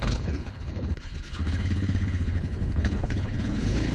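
ATV engine idling with a steady low rumble, picking up in a short rising rev near the end.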